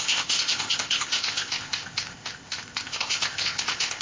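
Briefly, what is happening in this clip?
Aerosol spray can being shaken.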